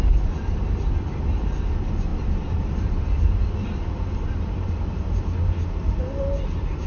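Steady low rumble of a car's engine and road noise heard inside the cabin.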